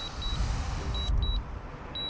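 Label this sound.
drone controller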